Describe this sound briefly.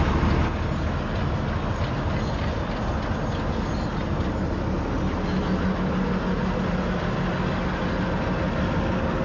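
A tractor's diesel engine running steadily at a constant speed, a continuous mechanical drone.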